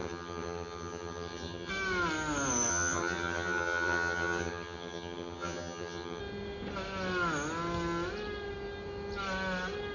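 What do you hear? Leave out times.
A power saw held running at high speed, its pitch dropping each time it bites into the timber, with rough cutting noise during each cut.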